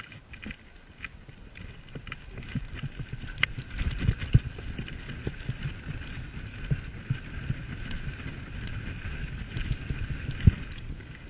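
Mountain bike ridden fast down a rough dirt trail: tyre and suspension rumble with repeated knocks and rattles over bumps, and a steady high whirr throughout. The sound cuts off suddenly near the end.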